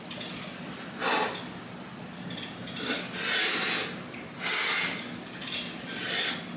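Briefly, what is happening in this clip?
A man breathing hard from the effort of pull-ups.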